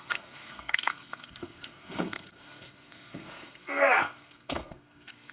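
Eating at a table: scattered clicks and rustles of food being handled and chewed, with a short, loud baby's cry about four seconds in.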